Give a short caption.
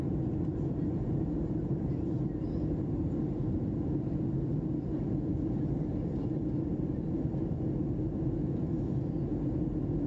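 Steady cabin drone of a Boeing 737 airliner in flight, heard inside the cabin by the wing: engine and rushing-air noise, heavy and low.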